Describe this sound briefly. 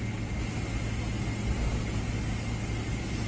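Cabin noise of a Boeing 777-300ER taxiing after landing: a steady low rumble and hiss from the engines at idle and the airflow, with a faint steady high whine running through it.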